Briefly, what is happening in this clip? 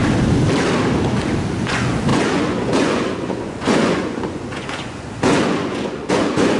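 Strings of firecrackers going off in irregular rapid cracks.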